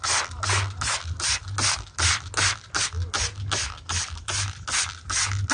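Hand-held plastic trigger spray bottle squirting liquid onto cucumber leaves in a steady run of quick pumps, about three squirts a second.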